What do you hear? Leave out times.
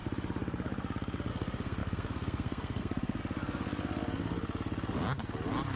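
Enduro dirt bike engines running close by at a steady idle.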